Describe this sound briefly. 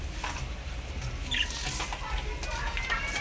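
Budgerigar chirping in short, scattered calls.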